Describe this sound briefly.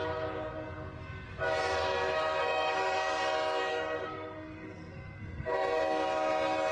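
A diesel locomotive's air horn sounding a string of blasts, mostly long.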